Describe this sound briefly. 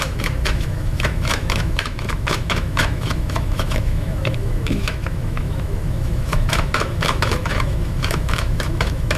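Tarot cards being pulled from the deck and laid down on a cloth-covered table: a quick, irregular series of card clicks and flicks, over a steady low hum.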